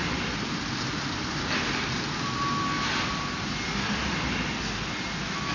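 Steady background noise of brewery machinery, with a faint high beep that comes in about halfway through and again near the end.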